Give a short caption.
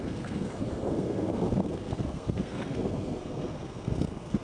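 Wind buffeting the microphone of a camera mounted on a kayak, a steady low rumble that rises and falls, with a few faint splashes of water against the kayak.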